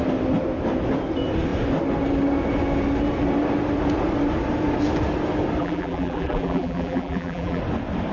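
Metro train running, heard from inside the carriage: a continuous rumble of the train on the track, with a steady whine that rises slightly in pitch and dies away about five and a half seconds in.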